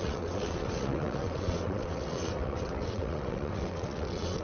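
Fishing reel cranked in repeated short rasping bursts while a hooked king salmon is played, over the steady low rumble of the boat's engine.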